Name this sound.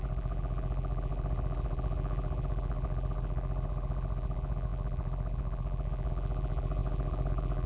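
car exhaust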